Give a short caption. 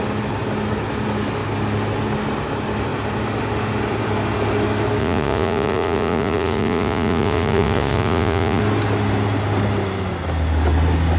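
Caterpillar D6R XL crawler dozer's diesel engine running hard as it clears brush, a steady drone.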